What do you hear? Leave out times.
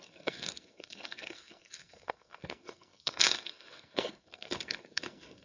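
Close-up chewing and crunching of a crisp-crusted Pizza Hut Melt slice: a steady run of wet chews and small crunches.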